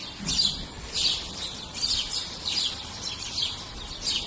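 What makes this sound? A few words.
bird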